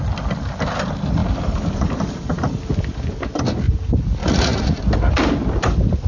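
DG-1000S glider rolling on the ground after landing: a low rumble from the wheel with irregular knocks and rattles through the airframe, and a few sharper knocks between about four and six seconds in.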